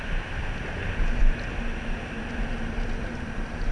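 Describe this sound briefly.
Steady wind and river-water noise.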